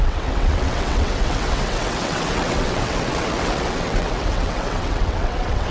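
Surf washing on a beach, an even rush of water noise, with heavy wind buffeting the microphone as a constant low rumble.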